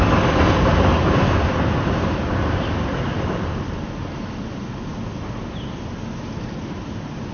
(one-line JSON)
{"title": "Rue Philippe de Girard, Paris, France - Rails de la gare de l'est", "date": "2021-04-03 13:52:00", "description": "Voici un enregistrement d'un train passant sous les rails de la gare de l'Est, le son est réverbé par la voute de la place Jan Karski", "latitude": "48.88", "longitude": "2.36", "altitude": "54", "timezone": "Europe/Paris"}